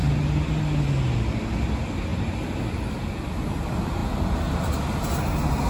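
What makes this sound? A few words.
bus engine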